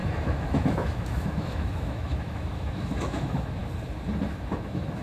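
Hankyu electric train heard from inside the front car: steady running rumble with scattered clacks from the wheels passing over rail joints and points, growing gradually quieter as the train eases alongside a station platform.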